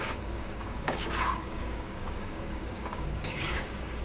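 Steel spatula stirring and scraping mashed potato filling around a nonstick kadhai, over a low sizzle from the pan on the heat. The spatula knocks sharply against the pan about a second in and again near the end.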